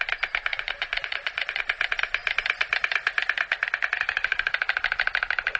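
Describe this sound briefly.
White stork bill-clattering.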